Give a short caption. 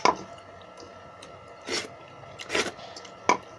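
Someone eating watery curd rice by hand from a steel bowl.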